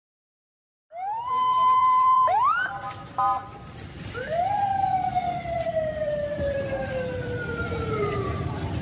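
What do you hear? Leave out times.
Ambulance siren over street noise and crowd voices. It rises and holds a tone, sweeps up and down quickly a few times.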